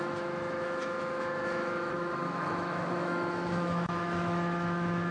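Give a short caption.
Hydraulic power unit of a scrap-metal baling press running, a steady whine of several tones over a mechanical hum.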